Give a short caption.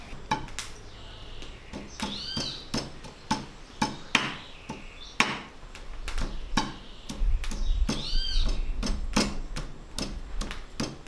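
A metal spoon clinking and scraping against a metal cooking pot, with many sharp clinks, as steamed bitter melons are lifted out of the water one by one.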